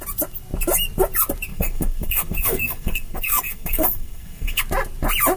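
A marker squeaking against the writing board in a quick run of short, high squeaks as words are written out.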